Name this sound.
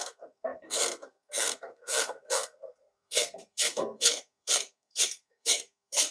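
ratchet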